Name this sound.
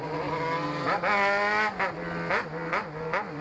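motorcycle engine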